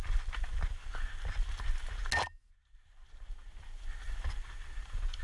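Downhill mountain bike running fast over a rough dirt trail: low wind rumble on the camera mic with constant rattling and clicking of the bike over bumps. About two seconds in comes a sharp, loud knock, after which the sound drops away for about a second before the rattle returns.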